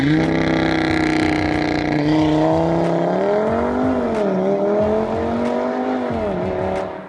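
Audi RS3's turbocharged inline five-cylinder engine on a hard launch from standstill, revs rising sharply and then climbing with two sudden dips in pitch as the gearbox shifts up. The sound fades near the end as the car pulls away.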